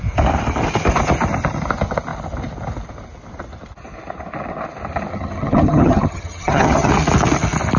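Mountain bike coming down a rocky dirt trail: tyres crunching over stones and the bike rattling, loudest over the last three seconds as the rider passes close. A similar spell of rattling comes in the first two seconds.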